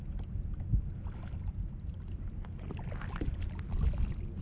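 Wind buffeting the microphone as a steady low rumble, with scattered light clicks and rustles of handling about three seconds in.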